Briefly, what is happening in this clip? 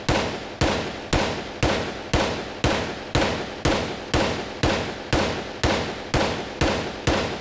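Radical Firearms 8.5-inch .300 Blackout AR pistol with a forward linear compensator, fired semi-automatically.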